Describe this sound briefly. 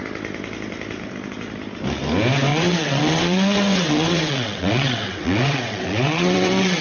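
Two-stroke gas chainsaw idling.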